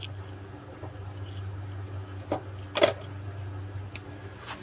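A cinnamon stick being snapped into pieces between the fingers: a few short, sharp cracks, the loudest about three seconds in, over a steady low hum.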